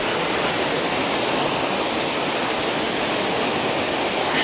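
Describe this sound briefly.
Steady rush of water from a waterfall spilling down a rocky slope and a fast, muddy river in spate below.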